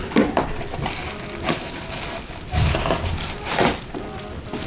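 Paper and clear plastic wrapping crinkling and tearing by hand as a small packaged part is unwrapped: uneven rustling with a few sharper crackles.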